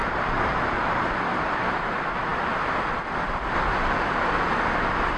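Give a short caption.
Vintage single-ended streetcar being swung round on a powered turntable: a steady mechanical hum over a constant noisy rumble.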